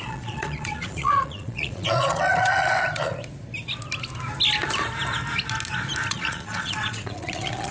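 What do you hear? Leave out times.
Aseel–desi mix chickens clucking.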